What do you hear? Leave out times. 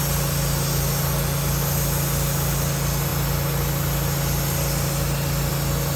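Wood-Mizer LT15 bandsaw mill's engine running steadily under load while its band blade cuts along a pine log.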